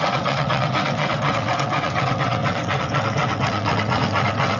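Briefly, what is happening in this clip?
Motor-driven tuber-peeling machine running steadily, with gadung tubers tumbling and scraping inside its drum as they are peeled, an even hum under a fast, regular rattle.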